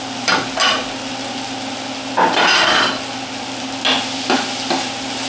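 Chopped vegetables (tomatoes, green peppers, onion and garlic) sautéing in oil in a pan, sizzling steadily, while a cooking utensil stirs them, knocking against the pan several times, with one longer, louder scrape about two seconds in.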